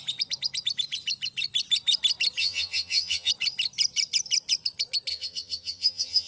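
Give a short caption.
Fischer's lovebird giving its long 'ngekek' chatter.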